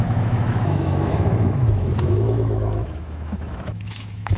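Bass boat's outboard motor running at low speed as the boat is brought up to its trailer, then throttled back sharply about three seconds in. A few light clicks and knocks follow near the end.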